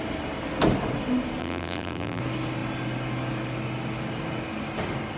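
A door bangs shut about half a second in, with a smaller knock just after and another about four and a half seconds in, over the steady hum of a running Mazak Quick Turn Smart 200 ML CNC lathe.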